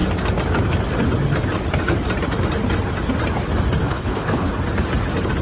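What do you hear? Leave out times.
A miniature steam railway train running along its track, heard from a riding car behind the locomotive: a steady rumble of wheels on rail, broken by frequent sharp clicks and knocks as the wheels pass over rail joints.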